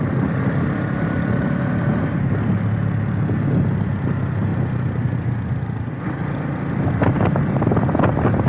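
Motorcycle engine running steadily at road speed, with wind on the microphone that turns into loud gusty buffeting over the last two or three seconds.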